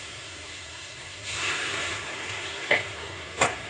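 Onion and spice masala sizzling in an aluminium pressure cooker as it is stirred and scraped with a wooden spatula. The sizzle swells about one and a half seconds in as a little water goes into the hot masala, and the spatula knocks sharply against the pot twice near the end.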